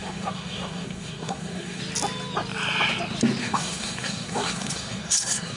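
Chickens clucking in short, bending calls, over a steady low hum. Two sharp taps come about three and five seconds in.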